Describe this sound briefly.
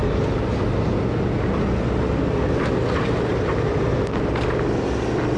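Takeuchi TB2150 excavator's diesel engine running hard as it works a pile of house debris, with scattered knocks and cracks of breaking, shifting wreckage.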